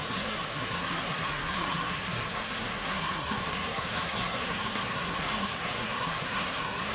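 Inside a bus cabin on the move in heavy rain: a steady mix of engine, tyres on the wet road and rain hiss. A thin, steady whine runs over it and sinks slightly in pitch.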